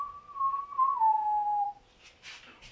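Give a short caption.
A person whistling a slow, wandering tune.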